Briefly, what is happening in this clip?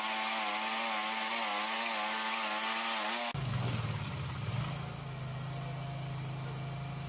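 Wood-Mizer LT15 Wide bandsaw sawmill cutting through a sugar pine log: a steady machine whine with a hiss of sawing.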